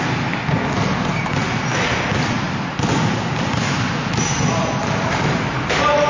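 Basketballs bouncing on a gym floor amid the busy sound of a practice: running players and indistinct voices in a large sports hall, with a short pitched squeak or call near the end.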